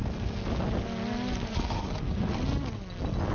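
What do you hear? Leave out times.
Multirotor drone's propellers buzzing steadily while the motor pitch wavers.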